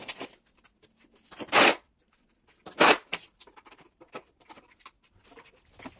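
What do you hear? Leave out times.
Irregular sharp knocks and clatters as the particleboard panels of an IKEA MALM chest of drawers are handled and fitted together.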